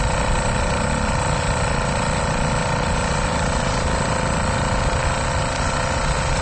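A steady engine hum over a low rumble.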